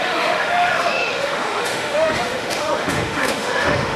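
Boxing-arena crowd noise with voices shouting, and a few sharp thuds of punches landing in the second half as the two boxers trade at close range.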